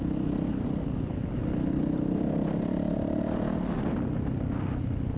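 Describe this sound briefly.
Dirt bike engine running hard under way.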